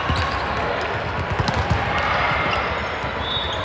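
Balls thudding on a hard gym floor several times over a steady hubbub of a large indoor hall.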